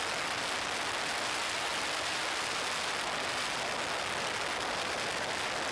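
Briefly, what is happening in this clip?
Steady rush of wind over a motorcycle-mounted camera's microphone while riding at road speed, an even hiss with no clear engine note standing out.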